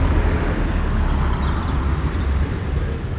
Rue Alcide dOrbigny, La Rochelle, France - P@ysage Sonore - Landscape - La Rochelle COVID 9 am jogging with bell tower
at 1'53 : 9 am jogging with bell tower, and frog and avifauna Jardin des Plantes
4 x DPA 4022 dans 2 x CINELA COSI & rycote ORTF . Mix 2000 AETA . edirol R4pro